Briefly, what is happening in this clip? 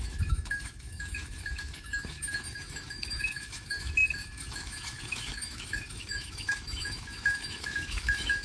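A flock of sheep and goats on the move, their neck bells clinking steadily and continuously as the animals walk.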